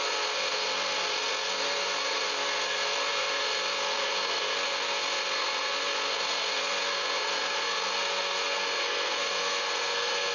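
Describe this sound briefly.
Campbell Hausfeld FP2028 1-gallon, 120 V air compressor running steadily as it fills its tank, the pressure building from about 40 to 75 psi.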